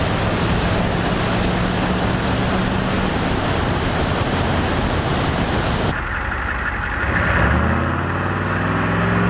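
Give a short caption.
Ford F-350's 7.3 IDI turbo-diesel V8 running through a straight-piped exhaust while the truck drives.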